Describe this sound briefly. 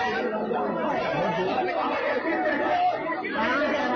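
Crowd chatter: many voices talking over one another at once.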